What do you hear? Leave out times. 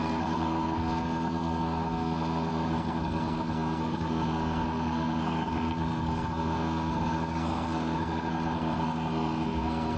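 FM-80 two-stroke motorized-bicycle engine with a mini expansion chamber, idling steadily.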